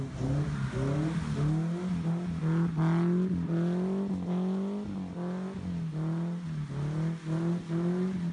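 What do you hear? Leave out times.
Nissan 240SX drift car's engine held at high revs while it does donuts on wet pavement.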